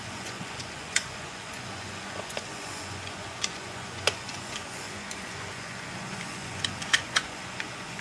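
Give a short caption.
Scattered small sharp clicks and taps of a plastic power bank case and battery holder being handled and its cover fitted over the wires.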